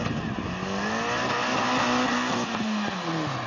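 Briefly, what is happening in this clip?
Vauxhall Corsa D SRi Turbo's engine through a Cobra Sport 3-inch stainless turbo-back exhaust with de-cat and resonated centre section, driving past. The revs climb, hold.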